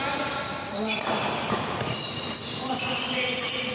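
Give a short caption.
Badminton rally in a large indoor hall: sharp, irregular smacks of rackets striking the shuttlecock. Onlookers talk and call out throughout.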